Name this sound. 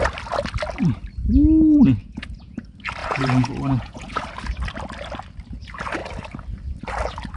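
water splashing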